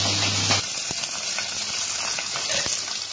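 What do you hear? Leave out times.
Green chillies sizzling as they fry in hot oil in a wok, with a spatula stirring them.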